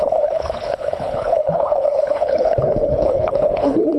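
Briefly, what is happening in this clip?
Muffled underwater sound of a swimming pool, picked up by a submerged camera: a steady hum with wavering, gliding tones over it, and scattered bubbling clicks and knocks from swimmers moving in the water.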